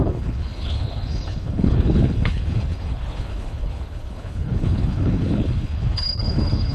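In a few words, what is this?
bicycle bell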